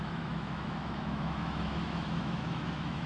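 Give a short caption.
Steady low outdoor background hum of distant road traffic.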